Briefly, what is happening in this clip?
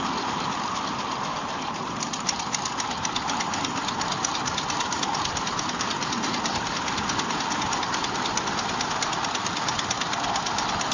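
Miniature live-steam locomotive running with its train of coaches, heard from on board: a steady running rush of wheels on rails, with bursts of rail-joint clicks now and then.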